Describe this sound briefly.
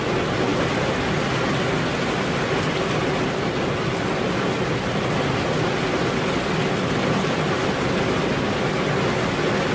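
Rain falling steadily, an even, unbroken hiss.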